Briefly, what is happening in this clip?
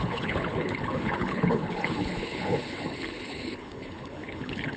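Scuba diver's regulator breathing underwater.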